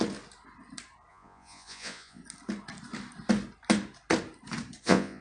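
Wood and coal fire in an open fireplace crackling, with a string of sharp, irregular pops that come thicker and louder in the second half.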